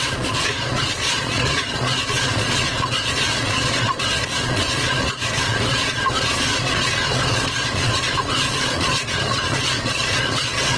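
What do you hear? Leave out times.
Coffee beans being stirred in a clay pot as they roast: a steady, dense rattle and scrape of dry beans against the pot.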